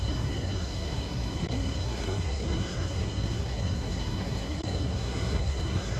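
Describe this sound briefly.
Steady low rumble of a vehicle in motion, with faint constant high-pitched whining tones above it.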